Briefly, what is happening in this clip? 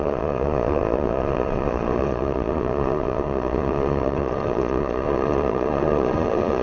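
Steady driving noise of a BMW at circuit speed, engine, tyre and wind noise blended into one even rush with no clear revving or gear changes.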